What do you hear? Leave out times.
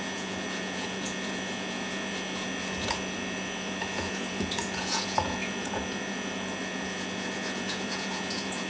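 Kitchen knife cutting cucumber on a wooden cutting board: scattered, irregular crisp cuts and taps of the blade against the board. A steady electrical hum runs underneath.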